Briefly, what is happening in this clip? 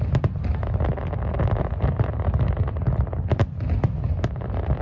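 Aerial display fireworks bursting in quick succession.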